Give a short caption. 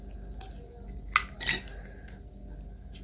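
Two hen's eggs being cracked open one after the other into a glass bowl: a series of short, sharp taps and shell cracks with pauses between them.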